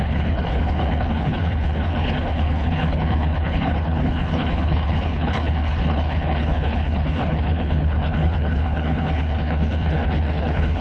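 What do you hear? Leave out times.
Four diesel locomotives working at the head of a freight train, their engines running with a steady heavy drone and a constant hum.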